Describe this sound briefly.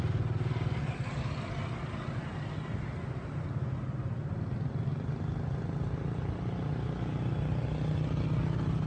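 Low rumble of motor vehicle engines going past, swelling and fading.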